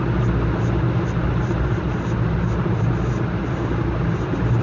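Pencil scratching on paper in short, repeated sketching strokes, over a steady low background hum.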